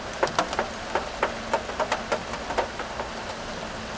from/behind window, Mladinska, Maribor, Slovenia - rain, december